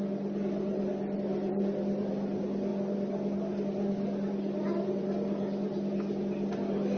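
Steady electrical hum, one low unchanging tone with fainter higher tones above it, and a few faint short scrapes of a marker on a whiteboard near the end.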